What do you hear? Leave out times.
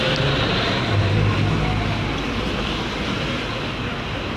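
A siren winding down.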